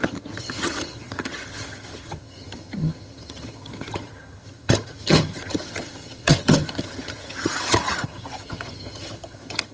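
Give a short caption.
VHS tape cases being handled and shuffled: irregular sharp plastic clacks and knocks as they are picked up and set down, with rubbing and crinkling between.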